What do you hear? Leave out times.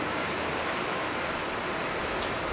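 Boeing 747-400D's four jet engines running at taxi power as the airliner rolls along the taxiway.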